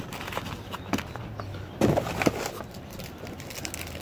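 Small items and packaging being handled in a cardboard box: scattered clicks and rustles, with a louder cluster of knocks about one and a half seconds in.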